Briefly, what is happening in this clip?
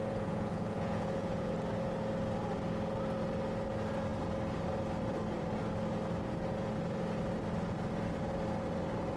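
Motorboat engine running at a steady pitch while under way, over a constant rush of noise.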